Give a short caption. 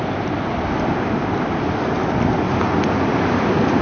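Ocean surf washing up a sandy beach, with wind buffeting the microphone.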